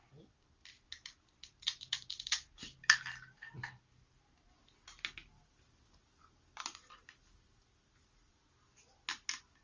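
Plastic toy food pieces and a plastic toy knife clicking and knocking as they are cut apart and handled, with a dense run of sharp clicks and short rasps from about two to four seconds in and a few single clicks after.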